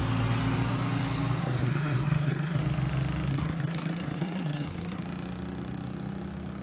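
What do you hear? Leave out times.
Road traffic: motor vehicle engines running.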